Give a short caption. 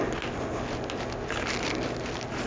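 Tire bead being worked onto a carbon road-bike rim by hand and with a tire lever, a tight fit: a steady low rustle of rubber against the rim with scattered small clicks and ticks.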